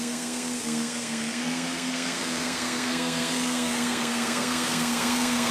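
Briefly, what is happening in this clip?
John Deere pro stock pulling tractor's turbocharged diesel engine running steadily at the line.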